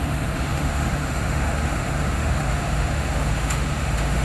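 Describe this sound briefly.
Concrete mixer truck's diesel engine running steadily at a high idle while the drum turns to discharge concrete down the chute.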